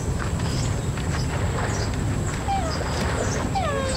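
A monkey giving two short calls that fall in pitch, one about two and a half seconds in and a slightly longer one near the end, over scattered high bird chirps and a steady low background noise.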